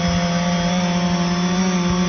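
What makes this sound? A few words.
tricopter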